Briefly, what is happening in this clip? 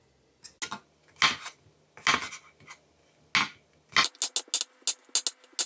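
Chef's knife chopping vegetables (mushroom, onion, carrot) on a wooden cutting board. Separate sharp knocks of the blade on the wood, some spaced out and some in quick runs.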